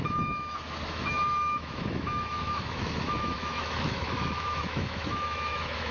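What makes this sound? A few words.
backup alarm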